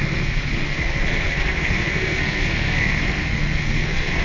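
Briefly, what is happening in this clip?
Mercedes-Benz O 405 N city bus's rear-mounted diesel engine idling steadily.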